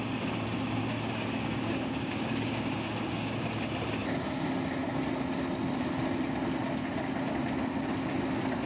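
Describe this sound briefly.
New Holland 8070 combine harvester running steadily while it cuts a standing paddy crop. Its engine and machinery drone grows gradually louder as it comes closer.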